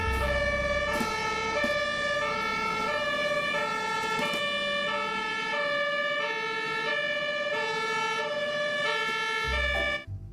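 Two-tone siren of a German airport fire truck, steadily alternating between a high and a low note, each held a little over half a second, over a low rumble that fades about halfway. It stops just before the end.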